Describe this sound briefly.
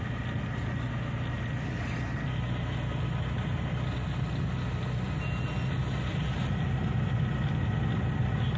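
Engine of a road vehicle running steadily while travelling along a road.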